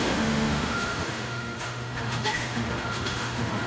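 Factory machinery noise around a wire mesh welding machine: a steady low hum with a few sharp clacks after about two seconds.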